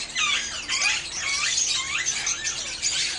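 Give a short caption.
Many caged parrots, Alexandrine parakeets among them, calling at once: a continuous chorus of overlapping high-pitched squawks and chirps, many of the short calls falling in pitch.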